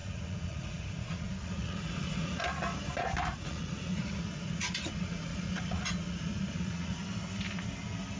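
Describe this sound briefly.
Small brewing pump running with a steady low hum.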